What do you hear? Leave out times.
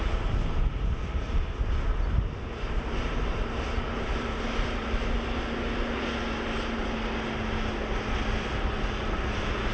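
Heavy diesel earthmoving machinery working.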